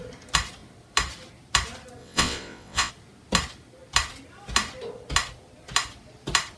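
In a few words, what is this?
metronome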